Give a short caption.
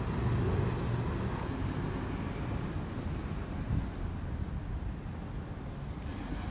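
Road traffic on a busy city street: cars, minibuses and buses running and passing, with a steady engine hum.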